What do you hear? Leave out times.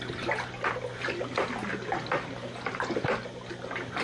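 Mead being stirred in a plastic bucket to dissolve added sugar: liquid sloshing and splashing.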